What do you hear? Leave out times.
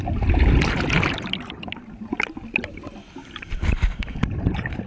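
Scuba regulator exhaust bubbling as a diver breathes out underwater, heard through the camera housing.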